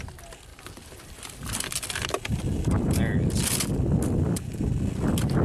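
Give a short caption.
A small steel scale chain clinks and clicks as fingers hook it back onto the body of an RC crawler truck.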